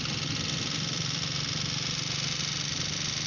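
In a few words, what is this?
car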